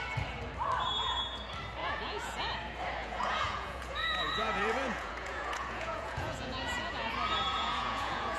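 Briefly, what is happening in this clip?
Volleyballs being struck and bouncing on the floor of a large gym, several sharp hits scattered through, over constant chatter and calls from players and spectators across the hall.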